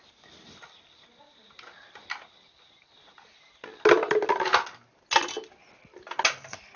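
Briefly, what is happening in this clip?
Dishes and cutlery clinking and knocking, with water splashing and dripping as at a sink.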